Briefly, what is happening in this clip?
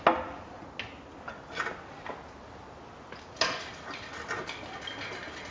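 Metal hand tools clinking and knocking against a car's steel subframe and engine-mount brackets.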